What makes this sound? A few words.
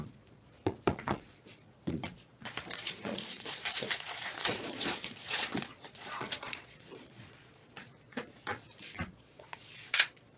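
card pack wrapper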